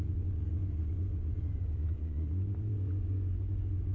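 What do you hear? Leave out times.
Engine of a Polaris RZR side-by-side running steadily as it drives along a dirt track, a constant low drone.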